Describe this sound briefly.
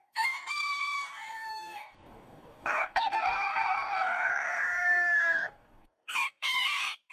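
Roosters of different breeds crowing one after another, about ten crows in all, each a multi-syllable cock-a-doodle-doo, with abrupt cuts between birds.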